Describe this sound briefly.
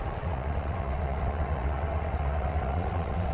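Norfolk Southern diesel locomotive #1111 moving slowly on a train, its engine rumbling steadily under a faint thin high whine.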